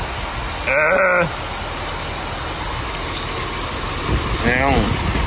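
A man's voice making three short, wordless, wavering vocal sounds, about a second and a half and then three seconds apart, over a steady low background rumble.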